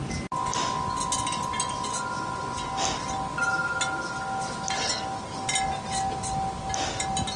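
Wind chimes ringing softly: several clear tones struck now and then, each ringing on for seconds.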